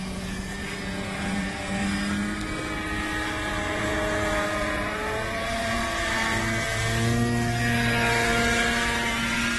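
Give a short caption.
Motor and propeller of a 3D-printed RC paramotor running in flight overhead: a steady pitched drone whose pitch drifts up and down.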